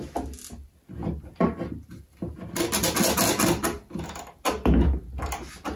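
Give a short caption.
Steel bar clamps being set and tightened on a wooden board: irregular clicks, rattles and knocks of the clamp jaws, bars and hardwood blocks.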